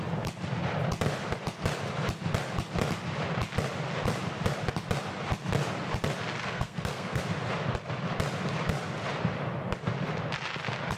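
Magnum Triple X compound firework cake firing a fast, unbroken series of aerial shots: sharp bangs with crackling, several a second.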